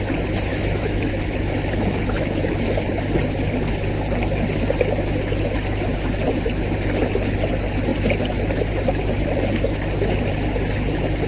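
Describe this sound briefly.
A small stream running over rocks: a steady rush of flowing water, with a low electrical hum beneath it.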